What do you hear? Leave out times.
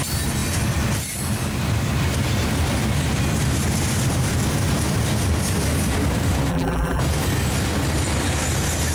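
Norfolk Southern manifest freight train's cars (covered hoppers, coil cars, gondolas) rolling past at close range.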